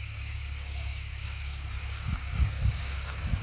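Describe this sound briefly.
Cicadas chirring in a steady, high-pitched drone.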